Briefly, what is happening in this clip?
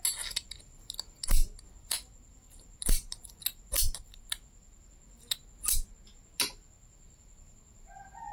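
Sharp metallic clicks and taps as a small cylindrical magnet is knocked against a large copper coin held in the hand, in irregular runs of strikes. A few short pitched calls sound faintly in the background.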